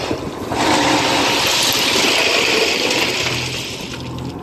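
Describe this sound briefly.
JCB 3DX backhoe loader's diesel engine running steadily while the backhoe works crushed stone, with scattered knocks and clatters of stone and steel bucket.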